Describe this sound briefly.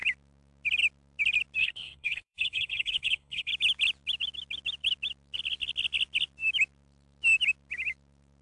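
Ducklings peeping.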